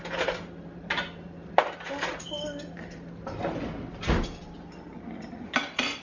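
Metal cutlery and dishes clinking: a string of sharp clinks and knocks as a fork is fetched and a plate is handled, over a low steady hum.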